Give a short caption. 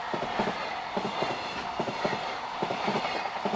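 JR Freight EF210 electric locomotive and a long train of container wagons passing close at speed.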